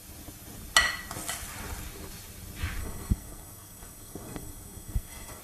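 Two sharp ringing clinks of a utensil against crockery, about a second in and near the end, between soft knocks and rustling of handling on a wooden worktop.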